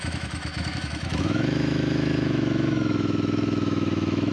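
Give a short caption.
Ducati Paul Smart 1000's air-cooled L-twin engine running on the road, its pitch rising and falling with the throttle.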